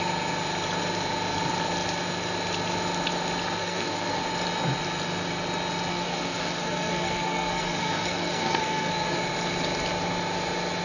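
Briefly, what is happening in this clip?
Paper shredder motor running steadily with its cutters turning while hot water is poured through them, washing out sticky goo. Now and then there is a faint knock.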